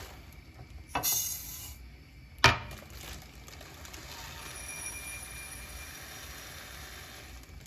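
Kitchen handling sounds: a brief rushing noise, then one sharp clink of a dish or glass being set down, followed by a faint steady hiss.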